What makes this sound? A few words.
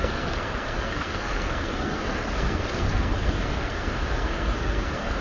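ambient noise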